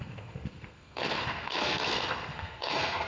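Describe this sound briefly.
Aerial fireworks going off in clusters of sharp bangs that echo after each report.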